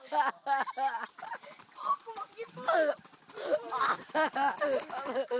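Excited voices talking and calling out over one another.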